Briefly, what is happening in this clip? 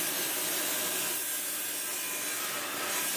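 A 10-inch diamond-blade wet saw running, its blade grinding steadily through a glass wine bottle.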